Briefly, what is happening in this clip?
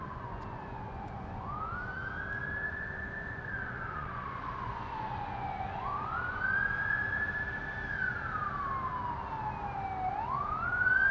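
Emergency vehicle siren wailing in slow cycles, each rising, holding high.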